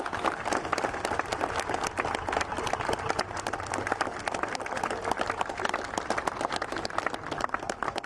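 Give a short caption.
Crowd applauding.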